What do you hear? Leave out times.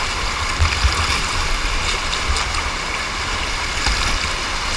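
Whitewater rushing through a river rapid, heard from a kayak as a steady hiss of moving water, with a few sharp knocks and splashes of the paddle.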